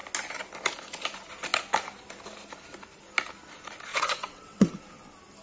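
A small cardboard carton being opened by hand: the flap is pulled open and the contents slid out, with irregular rustling, crinkling and scraping, and one sharp knock a little before the end.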